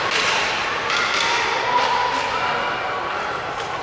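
Distant voices and scattered sharp knocks echoing around a large ice arena.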